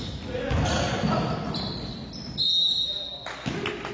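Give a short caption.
Basketball game in an echoing gym: a ball bouncing on the hardwood floor among the thuds of play, with spectators' voices and calls and a few short high squeaks.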